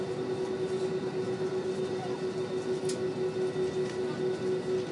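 Jet airliner cabin noise while taxiing: a steady mid-pitched hum over a constant rush from the idling engines and air conditioning, its loudness pulsing gently.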